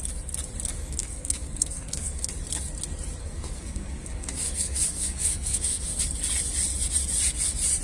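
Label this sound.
scrubbing brush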